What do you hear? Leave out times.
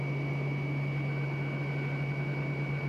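Steady in-flight cabin drone of a Tupolev Tu-134B-3 airliner: its rear-mounted Soloviev D-30 turbofans give a deep, even hum with a thin, high whine held above a rush of air noise.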